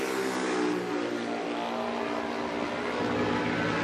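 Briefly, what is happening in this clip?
Racing motorcycle engines running as a bike passes along the straight, with several engine notes shifting in pitch as other bikes run further off on the circuit.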